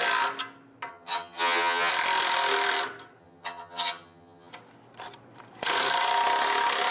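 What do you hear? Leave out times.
Exhaust band clamp nuts being run down with a powered ratchet.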